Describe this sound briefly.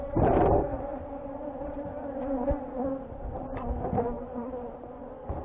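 Honeybees buzzing steadily around a horizontal beehive, a low drone. Scattered knocks come from the hive box as its lid is handled.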